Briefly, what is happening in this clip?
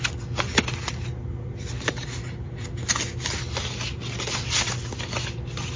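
Paper pages and tucked-in cards of a handmade junk journal being turned and handled, giving irregular rustles and swishes.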